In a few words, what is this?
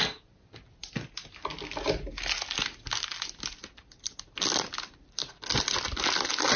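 plastic bag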